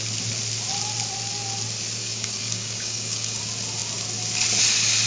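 Goan chorizo sausages and sliced onions frying in oil in a steel kadai, a steady sizzle that grows louder and hissier about four and a half seconds in.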